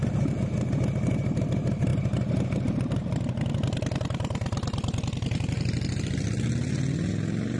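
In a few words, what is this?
motorcycle engine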